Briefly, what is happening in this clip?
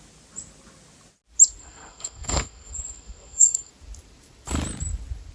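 Black-capped chickadee giving short, high chirps scattered through.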